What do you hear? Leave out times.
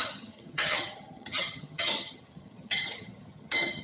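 Metal spatula scraping and clanking against a stainless-steel wok while stir-frying vegetables in sauce: about eight strokes in quick, uneven succession, some with a short metallic ring.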